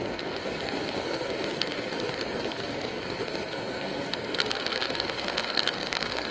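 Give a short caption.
Buell 1125R sport bike riding at speed on a winding road.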